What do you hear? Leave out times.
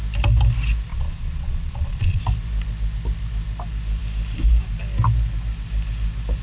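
Fishing boat on a lake: a steady low rumble with scattered light knocks and clicks from the hull and rod gear.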